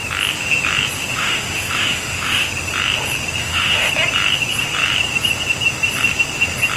茅埔坑溼地, 南投縣埔里鎮桃米里 - Frogs chirping
Frogs chirping, Insects sounds, Dogs barking, Wetland
Zoom H2n MS+ XY
Puli Township, 桃米巷11-3號